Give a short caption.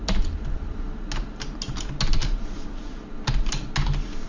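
Typing on a computer keyboard: irregular, separate key clicks.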